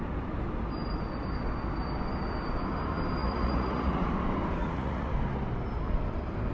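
Steady city traffic noise from cars and a bus passing on the road, with a slight swell as a vehicle goes by near the middle.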